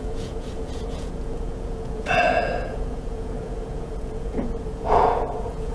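Two soft sighing breaths from a man, one about two seconds in and one near the end, over a faint steady hum.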